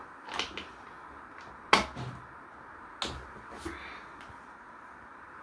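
Scattered sharp clicks and light knocks of plastic trim covers being handled and fitted onto a gaming chair's seat mechanism, the loudest about one and a half seconds in.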